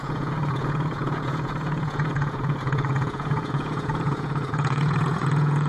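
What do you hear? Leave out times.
Wheel Horse garden tractor engine running steadily as the tractor drives over snowy ground.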